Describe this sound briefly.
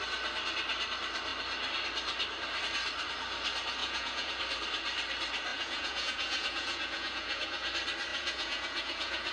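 Grand Trunk Western 4-8-4 steam locomotive and its train of freight cars passing on a runby: a steady, dense clatter of exhaust and rolling cars. It is heard as played back through a screen's speakers, with little bass.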